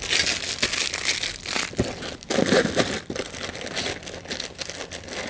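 Plastic packaging crinkling and rustling as oscillating multi-tool blades and attachments are handled, with light clicks and taps.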